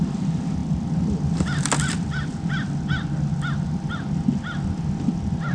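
A bird calling outdoors in a run of short, arching calls, two or three a second, starting about two seconds in and spacing out toward the end, over a faint steady low hum. A brief sharp click comes just before the first call.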